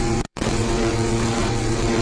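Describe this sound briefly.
A few milliseconds of recorded audio looped over and over in a DAW, repeating so fast that it becomes a steady buzzing drone with several fixed pitches stacked over a low rumble.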